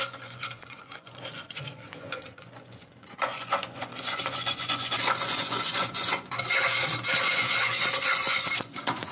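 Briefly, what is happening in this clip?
A hand tool scraping back and forth against rusted metal lamp parts in quick, dense strokes.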